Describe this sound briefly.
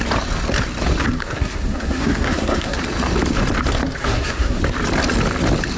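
Mountain bike descending a rough dirt and rock trail, heard from on the bike: tyres rolling and the bike rattling and clattering over bumps.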